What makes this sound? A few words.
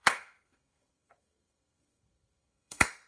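clapping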